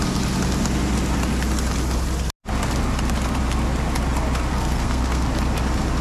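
A fishing boat's engine runs steadily with a low hum, under a stream of sharp knocks and taps from tuna and gear on the deck. The sound cuts out completely for a moment about two seconds in.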